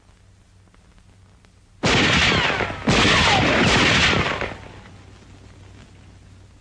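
Two loud blasts about a second apart, the first at about two seconds in, each dying away over a second or so: explosions.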